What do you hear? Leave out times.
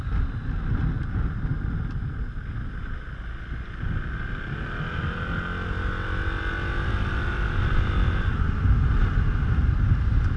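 Yamaha X-Max 400 scooter's single-cylinder engine running through an Akrapovic exhaust while riding, the revs rising and falling with the throttle, with wind on the microphone.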